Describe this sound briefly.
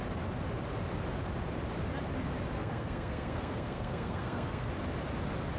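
Fast-flowing river rushing steadily, an even wash of water noise.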